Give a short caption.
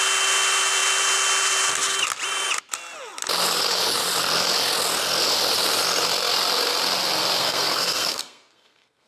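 Cordless drill boring through metal EMT conduit.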